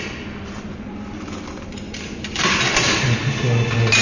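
Coins and a wallet being handled, with rustling and small metallic clinks that come in two bouts, the second starting a little over halfway through. A low voice murmurs under the last second or so.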